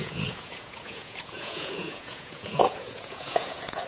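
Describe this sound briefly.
Dogs playing with sticks on grass.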